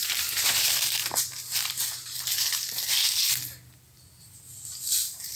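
Hoes chopping into and dragging through a compost heap of dry straw and decomposed material: irregular scraping, rustling and crunching strokes, with a brief lull about three and a half seconds in.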